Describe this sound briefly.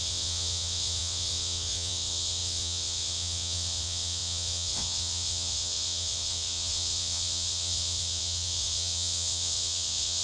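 A steady, high-pitched insect chorus drones without a break over a low, steady hum.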